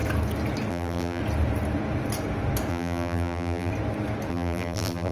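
Water splashing and dripping as hands squeeze soaked dried bitter gourd pieces in a bowl of water, with a few sharp drips standing out, over a steady low hum.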